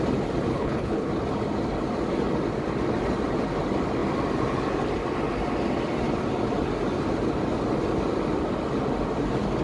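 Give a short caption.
Steady road and engine noise heard inside a car's cabin while driving along a highway.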